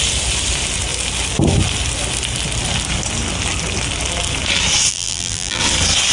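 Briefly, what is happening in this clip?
Fat sizzling steadily on a large hot steel griddle.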